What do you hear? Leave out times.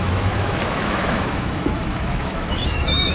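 Shoreline ambience.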